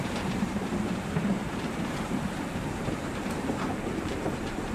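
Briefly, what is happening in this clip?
Steam locomotive No. 92.2271 running along the line, heard from low at the front close to the rails: a steady wheel-on-rail rumble with occasional sharp clicks.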